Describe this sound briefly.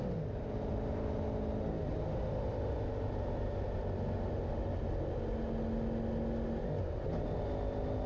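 Motorcycle engine running under way, its pitch changing in steps as the revs rise and fall.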